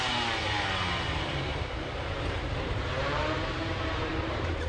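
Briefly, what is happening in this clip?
Enduro motorcycle engines revving hard and repeatedly, the pitch surging up and dropping back again and again as the bikes labour up a steep hill climb.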